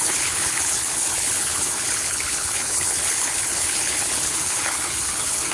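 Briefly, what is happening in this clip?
Garden hose spray nozzle running steadily, the water splashing onto a wet cotton onesie and into a shallow plastic tub while the excess dye is rinsed out.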